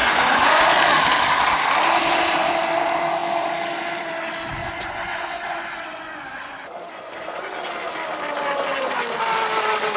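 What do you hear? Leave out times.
ProBoat Blackjack 29 catamaran RC speed boat running flat out and hydroplaning, its 1800kv brushless electric motor whining with the pitch sliding up and down as it speeds past.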